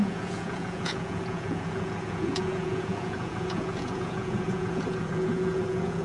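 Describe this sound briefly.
Fishing boat's engine running steadily, with a few light clicks on board.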